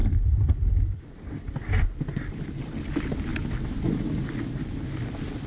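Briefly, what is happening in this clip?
Dog sled moving over packed snow: a steady scraping hiss from the runners with scattered clicks and knocks.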